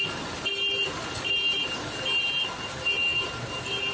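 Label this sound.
warning beeper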